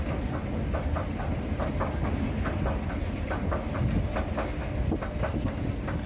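S-Bahn train running through the station: a steady low rumble with repeated clatter of the wheels.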